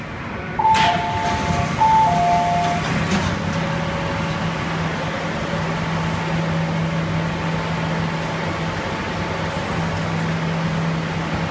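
MTR C-Train's doors and the platform screen doors sliding open with a sudden clunk, and a two-note falling door chime sounding twice. The standing train's steady low hum carries on after the chime.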